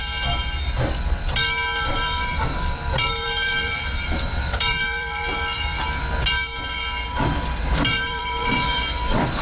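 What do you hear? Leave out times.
Steam locomotive No. 630 rolling slowly past as it pulls its passenger train in.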